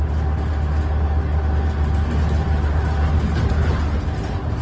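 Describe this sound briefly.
A Stagecoach bus's diesel engine running on the road, heard from inside the passenger saloon, with road and tyre noise.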